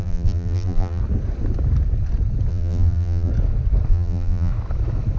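Heavy wind buffeting on the camera microphone as a mountain bike rolls fast down a dirt trail, with scattered sharp clicks and rattles from the bike over bumps.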